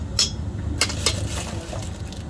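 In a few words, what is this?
spoon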